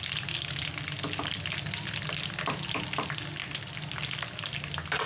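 Minced-mutton kababs shallow-frying in hot ghee: steady sizzling and crackling of the bubbling fat, with a few louder pops and clicks around the middle and a cluster near the end.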